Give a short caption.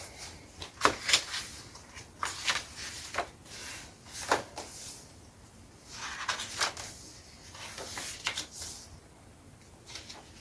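Paper pages of a handmade junk journal being turned and smoothed by hand: faint, scattered rustles and soft taps of paper.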